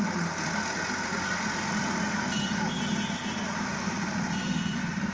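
Indian street ambience: motor traffic running, with a crowd's voices mixed in.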